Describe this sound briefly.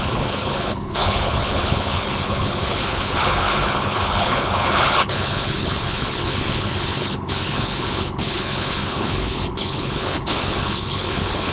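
Airbrush spraying paint with a steady hiss, cut by many brief pauses where the trigger is let off, over a faint steady hum.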